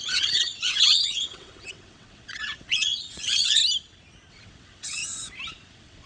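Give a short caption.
A flock of rainbow lorikeets chattering and screeching while they feed.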